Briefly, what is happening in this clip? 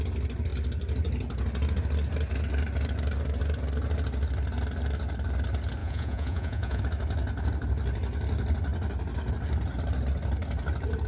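A drag-racing pickup's engine idling at the starting line: a loud, steady, low rumble with a fast, even pulse that neither revs up nor launches.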